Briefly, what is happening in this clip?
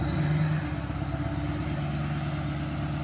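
Dump truck engine running as the truck pulls away over rough dirt with its bed raised after tipping a load of gravel, slowly fading as it moves off.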